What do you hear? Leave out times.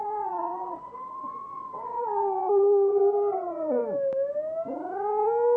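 A cocker spaniel howling along to an ambulance siren.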